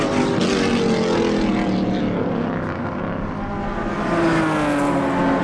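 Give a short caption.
Several time-attack race cars passing at speed, one after another. Each engine note falls in pitch as the car goes by.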